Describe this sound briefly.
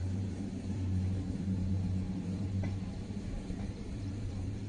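Passenger train rolling past on a nearby track: a steady low rumble and hum from the running coaches that slowly fades.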